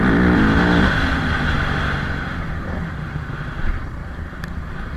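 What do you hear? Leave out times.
Off-road vehicle's engine revving up and easing off again and again as it climbs and drops in pitch, with clatter and a few sharp knocks as it jolts over the bumpy track.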